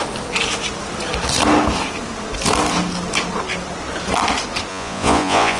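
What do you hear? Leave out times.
A kitchen knife cuts through roast pork belly with a crispy crackling skin on a cutting board.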